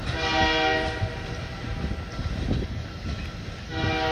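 Diesel locomotive air horn sounding two short blasts, the first about a second long near the start and the second near the end, over a low rumble. Two short blasts are the railroad signal to release brakes and proceed.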